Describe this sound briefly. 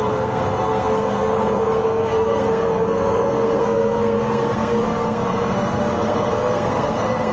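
Cabin noise of a PAZ-32054 bus under way: the rumble of its ZMZ-5234 V8 petrol engine and drivetrain with a whine that rises slowly in pitch as the bus gathers speed.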